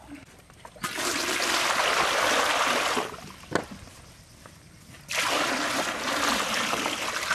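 Water poured from above into a large empty metal wok, splashing loudly in two pours of about two seconds each, with a short pause and a single knock between them.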